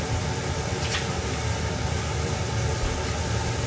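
Steady low hum with an even hiss over it, the running noise of a lit gas burner heating water in an aluminium yukihira pan that is not yet boiling. One faint tick about a second in.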